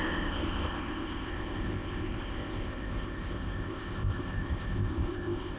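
Snowmobile engine running at a steady cruising speed, with track and wind noise, heard muffled through a waterproof camera housing: an even drone with a held hum.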